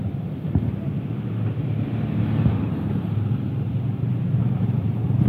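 Passenger coaches of a train rolling past, a steady low rumble with a sharp knock about a second in and another near the end as the wheels cross rail joints.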